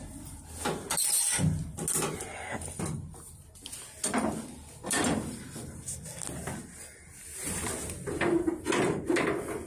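Irregular metal clunks, clicks and scrapes of a stationary locomotive's cab controls being worked by hand: a lever moved and a red handwheel valve turned. The loudest knock comes about a second in, and a quick run of clicks comes near the end.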